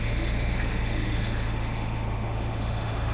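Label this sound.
diesel engine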